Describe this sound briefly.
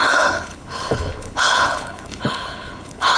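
A woman breathing heavily through her open mouth while eating.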